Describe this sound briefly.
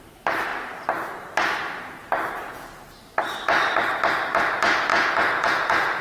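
Chalk tapping and scraping on a blackboard while writing and drawing: irregular sharp taps.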